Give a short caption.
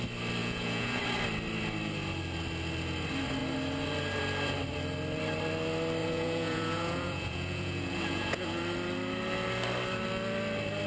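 Suzuki SV650S's 645 cc V-twin engine heard from an onboard camera at track speed, its revs rising and falling steadily through corners and gear changes.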